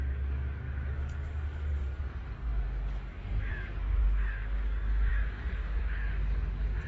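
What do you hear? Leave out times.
A crow cawing repeatedly.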